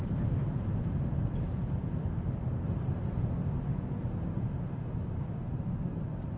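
Steady low rumble of road and wind noise inside the cabin of a moving Tesla Model S Plaid. It cuts off suddenly near the end.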